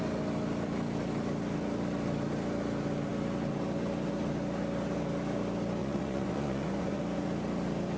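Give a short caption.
John Deere Gator utility vehicle's engine running steadily while driving, its pitch drifting slightly up and down.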